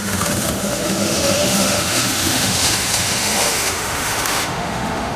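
Masking tape being peeled off chrome body trim in one long steady pull: a continuous ripping noise that lasts about four and a half seconds, then eases near the end.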